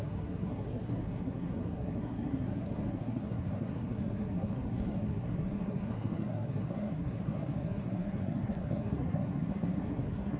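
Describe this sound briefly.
Mercedes-Benz O405 city bus's inline-six diesel engine running under load, its pitch slowly rising.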